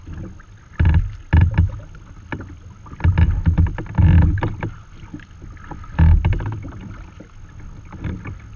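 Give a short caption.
Water lapping and splashing against the hull of a moving sea kayak, with wind buffeting the microphone in uneven gusts.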